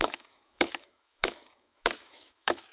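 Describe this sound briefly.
A light 545 g tomahawk chopping into a wooden branch.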